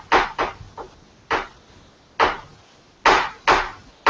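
Kitchen knife slicing almonds into slivers on a chopping board: the blade knocks on the board in a quick run of strokes in the first second, then single strokes about a second apart.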